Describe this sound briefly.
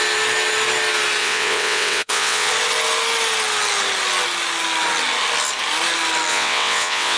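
Angle grinder with an abrasive disc grinding the steel cleaver blade, its whine dipping and gliding in pitch as the disc bites.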